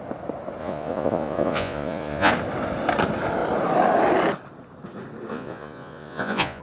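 Skateboard wheels rolling over concrete, with one sharp clack of the board about two seconds in. The rolling drops away sharply a little past halfway, and a couple of quicker, quieter clacks of the board come near the end.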